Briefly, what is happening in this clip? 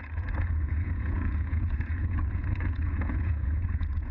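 Mountain bike riding downhill on a dirt and rock trail: knobby tyres rolling over dirt and stones and the bike rattling, under a steady low rumble of wind buffeting the bike-mounted camera.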